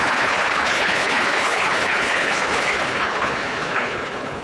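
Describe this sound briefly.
Sumo arena audience applauding as the wrestlers step up into the ring.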